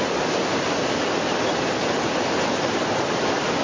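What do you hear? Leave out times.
Steady rushing of a flowing river, an even noise without pauses.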